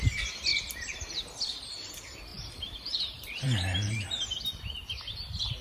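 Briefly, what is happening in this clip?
Small songbirds chirping and singing, over the low, irregular crunching of a horse munching hay from a tyre feeder.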